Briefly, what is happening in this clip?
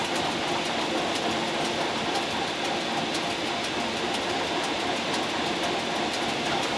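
Rhaetian Railway Ge 6/6 I 'Crocodile' electric locomotive running steadily along narrow-gauge track: continuous wheel-on-rail running noise with a steady hum underneath.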